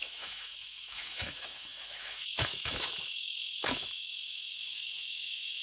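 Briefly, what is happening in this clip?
Steady high-pitched insect chorus, crickets or cicadas, with occasional sharp clicks and knocks.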